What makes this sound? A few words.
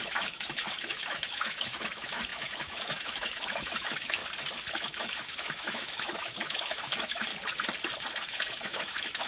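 water wheel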